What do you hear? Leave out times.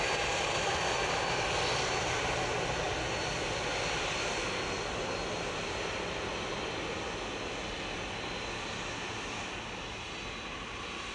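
Boeing 767-300ER's twin turbofan engines at taxi power.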